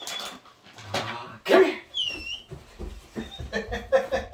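Homemade wooden carpet mill under a dog, its carpet belt and PVC rollers knocking and rumbling as the dog steps on it, with a short high squeak about two seconds in.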